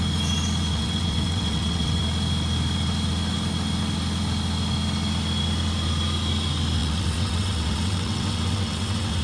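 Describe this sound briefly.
Holden Statesman's 3.8-litre V6 engine idling steadily, with a thin high whine held over the low engine hum.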